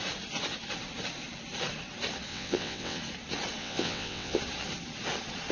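Perforated steel ladle scraping and knocking against an aluminium kadai as neem leaves are stirred and tossed, about one or two irregular clinks a second, over a steady hiss of the leaves frying in the hot pan.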